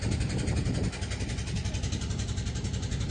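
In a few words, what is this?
boat engine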